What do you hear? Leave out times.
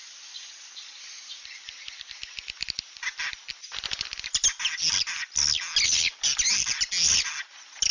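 Recorded swiftlet calls used as a roosting lure ('suara inap') to draw swiftlets into a nesting house. They begin as a busy twittering colony chatter of quick chirps.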